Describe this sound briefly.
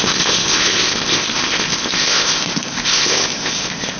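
Plastic zip-top bag crinkling as oat flakes are scooped by hand from it into a small pouch, in short irregular rustles.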